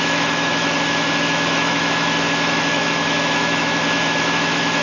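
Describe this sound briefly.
Steady drone of a shop-vac motor running on a bucket bee vacuum, with a high whine over a low hum and no change throughout. A Honda portable generator powering it runs alongside.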